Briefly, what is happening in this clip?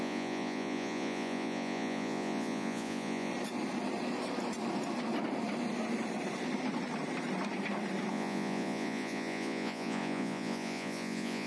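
Hydraulic excavator's diesel engine running steadily under load as it drags a stripped excavator undercarriage, with the steel crawler tracks grinding along the gravel.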